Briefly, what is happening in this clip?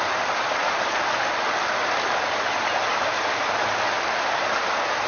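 Small stream waterfall pouring steadily into a pool, a constant even rush of splashing water.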